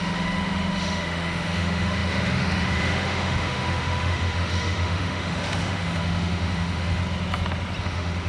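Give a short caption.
Adelaide Metro 3000-class diesel railcar passing on curved track.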